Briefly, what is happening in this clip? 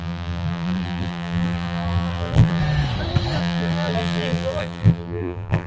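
Football being kicked and caught in goalkeeper drills: a series of sharp thuds of ball on boot and gloves.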